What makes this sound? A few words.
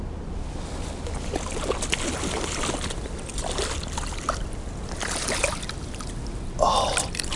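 fish splashing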